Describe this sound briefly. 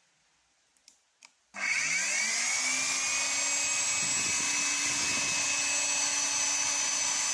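Samsung VC6015V vacuum cleaner's 1500-watt motor test-run with its housing open: a few small clicks.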